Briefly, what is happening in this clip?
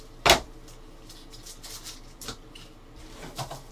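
Handling trading-card boxes and packs: light knocks and clicks.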